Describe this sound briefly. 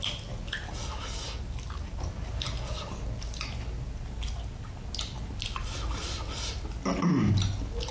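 A person eating close to the microphone.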